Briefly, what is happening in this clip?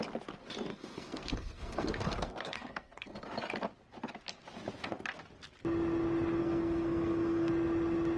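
Scattered knocks and clatter of hard objects being handled, in irregular clusters.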